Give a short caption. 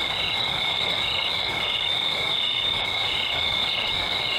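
Crickets calling at night.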